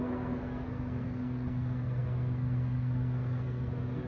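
A steady low mechanical hum with a constant low tone over a faint noisy wash, the kind a running fan or ventilation unit gives.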